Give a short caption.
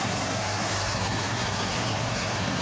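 Hot oil sizzling steadily in a karahi as boiled chicken pieces fry in onion masala, with a low steady hum underneath.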